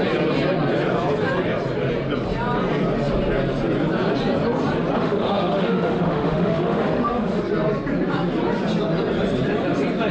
hosingen, nature park house, exhibition
Inside the nature park house at the opening of the permanent nature park exhibition. The sound of the exhibition guests conversation.
Im Naturparkhaus zur Eröffnung der Naturprak Dauerausstellung. Der Klang der Unterhaltungen der Ausstellungsbesucher.
maison du parc - expo